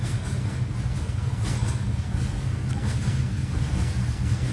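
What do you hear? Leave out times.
Tram running on its rails, heard from inside the passenger car.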